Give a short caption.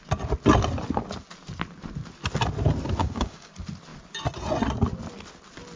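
Short-handled digging tool striking and scraping dry, stony earth, with loose soil and pebbles scattering; irregular knocks.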